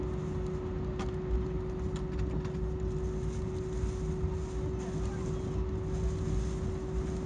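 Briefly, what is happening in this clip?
Jet airliner's cabin noise while taxiing, heard from a seat over the wing.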